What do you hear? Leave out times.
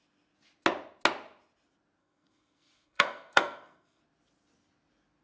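Mallet knocking glued, domino-jointed wooden case corners together to close the joints.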